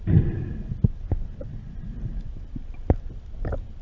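Muffled underwater noise through a camera housing: a low rumble with several sharp knocks and bumps from handling a speared amberjack close to the camera.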